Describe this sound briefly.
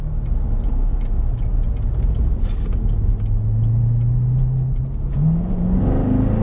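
2014 Chevrolet Corvette Stingray's V8 heard from inside the cabin while driving, over steady road noise.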